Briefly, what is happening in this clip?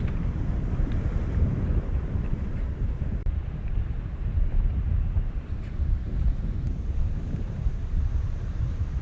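Wind buffeting the microphone, a steady low rumble, over the wash of surf breaking on the rocks.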